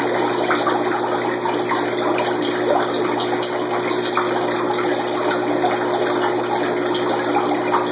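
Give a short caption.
Air-driven aquarium sponge filters bubbling: a continuous crackling burble of air rising through water in their lift tubes, over a steady hum.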